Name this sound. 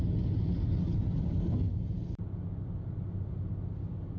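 car interior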